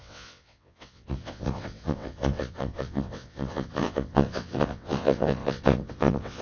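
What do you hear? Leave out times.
A dash cam power cable being pressed by hand into the gap between the car's headliner and plastic pillar trim.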